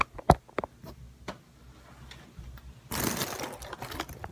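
Two sharp knocks at the start, then scattered small clicks and, about three seconds in, a second of crinkling and tearing as a cardboard blind box and its packaging are opened by hand.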